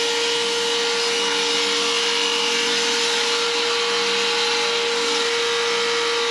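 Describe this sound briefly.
Small benchtop table saw running with a steady whine while ripping a long iroko plank along its length, the blade cutting through the wood.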